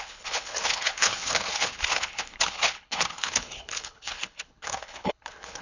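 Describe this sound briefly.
Masking paper from a hand masker crinkling and rustling as it is handled, pressed and smoothed into a cabinet opening along its taped edge.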